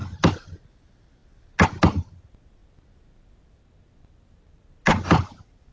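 Computer mouse double-clicking close to the microphone: three pairs of sharp clicks, with quiet between them.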